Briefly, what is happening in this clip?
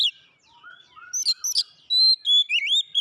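Oriental magpie-robin singing loudly in repeated bursts: clear arching whistled notes mixed with sharp, high, clicky notes, phrase after phrase with short pauses between.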